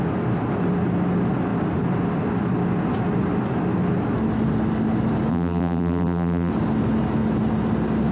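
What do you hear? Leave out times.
Cabin noise of an Airbus A320-family jet airliner in flight, heard at a window seat beside the engine.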